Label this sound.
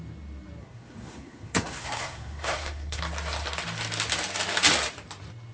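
newspaper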